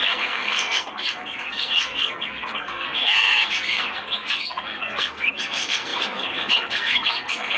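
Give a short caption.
Many caged parrots and finches calling at once: a continuous mix of squawks and chirps, with sharper, louder calls standing out now and then.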